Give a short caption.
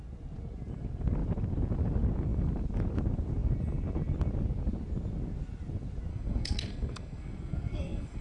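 Wind buffeting the microphone outdoors: a steady low rumble.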